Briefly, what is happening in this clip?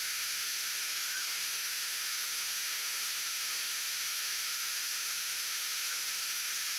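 Small waterfall splashing right beside the microphone: a steady, loud rush of falling water.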